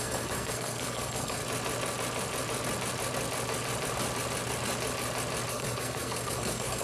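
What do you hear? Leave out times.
Teletype Model 15 KSR receiving and printing a news feed at 60 words per minute: a rapid, even clatter of printing over the steady hum of its motor.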